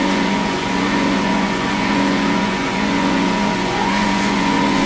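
Steady machine hum made up of several constant low and mid tones, running evenly with no breaks.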